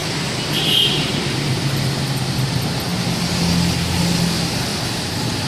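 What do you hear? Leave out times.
Street traffic of motorbikes and scooters with a few cars, engines and tyres swelling as they pass on the wet road, with a few short horn toots.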